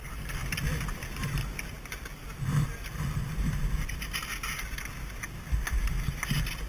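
Skier shuffling on skis over packed snow, with light scrapes and scattered clicks of skis and poles, over an uneven low rumble of wind on the head-mounted camera's microphone.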